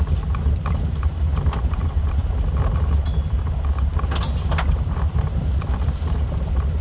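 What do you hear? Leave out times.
A vehicle driving along a gravel road: a steady low rumble of engine and tyres on gravel, with a few brief ticks along the way.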